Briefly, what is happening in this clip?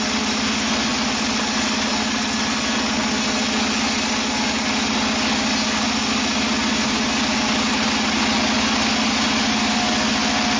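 Sawmill machinery running with a steady, engine-like hum.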